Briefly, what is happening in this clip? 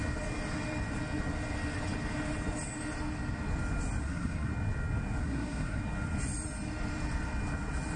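Double-stack container freight train rolling past: a steady, loud rumble of wheels on rail with thin, steady high wheel squeal.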